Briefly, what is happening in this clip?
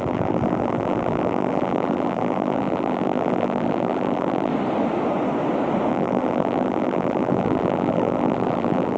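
Muddy floodwater of a stream in flash flood rushing down a village street, a steady, even rush of water with no letup.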